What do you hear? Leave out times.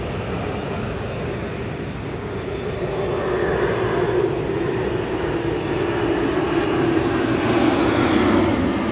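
Boeing 737 MAX 8's CFM LEAP-1B jet engines on final approach: a steady rumble that grows louder as the airliner comes nearer.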